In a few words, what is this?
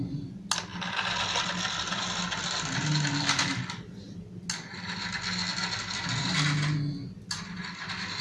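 toy motor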